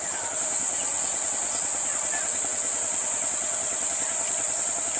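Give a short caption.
A steady, high-pitched insect drone, such as cicadas in roadside forest.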